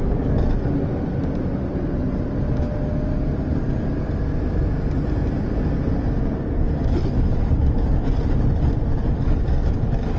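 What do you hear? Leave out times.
Scania K280UD bus's Scania DC9 five-cylinder diesel heard from inside the passenger cabin, working hard under full throttle on an uphill climb. The engine note wavers and glides slowly.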